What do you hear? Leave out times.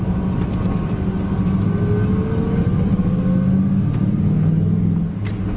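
1994 Ford F150's 5.0 V8 engine pulling away under acceleration, heard from inside the cab.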